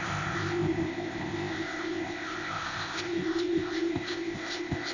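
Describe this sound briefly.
Stainless-steel canister wet-and-dry vacuum cleaner running steadily with a constant motor whine as its hose is worked over a van's seats and floor.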